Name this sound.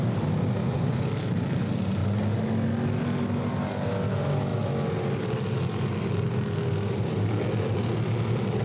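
race car engines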